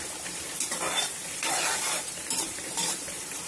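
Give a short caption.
Chopped onions and green chillies sizzling in hot oil in a metal kadai, fried until they colour, while a steel spoon stirs them, scraping and clinking against the pan at irregular moments.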